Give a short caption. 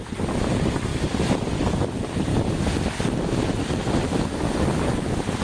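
Small waves washing up a sandy beach under a loud, steady rumble of wind on the microphone.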